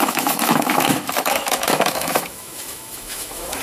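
Plastic clicks and rattles of a food processor lid being fitted and latched onto its clear bowl: a quick run of taps that stops about two and a half seconds in.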